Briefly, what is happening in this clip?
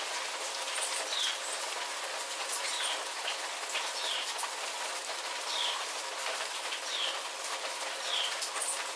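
Steady rain falling.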